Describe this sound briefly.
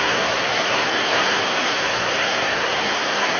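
Storm-whipped sea.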